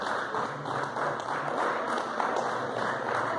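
A small group applauding, dense clapping that starts abruptly and keeps going.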